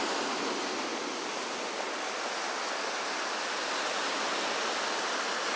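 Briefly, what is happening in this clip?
Small ocean waves breaking and washing up a sandy beach.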